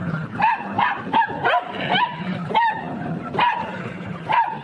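Small dogs barking: about a dozen short, high-pitched barks in quick, irregular succession.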